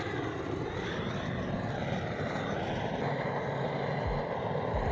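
Handheld gas torch on a canister burning with a steady hiss as its flame is held into stacked firewood to light it.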